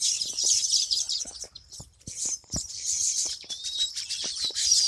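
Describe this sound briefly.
Baya weaver colony chattering from their hanging nests: many high, overlapping chirps and short trills.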